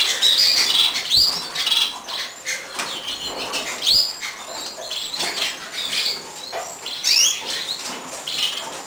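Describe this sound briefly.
Gloster canary nestlings begging to be fed: a dense, continuous chorus of high, thin cheeps, many of them quick rising chirps, with a few short clicks and flutters among them.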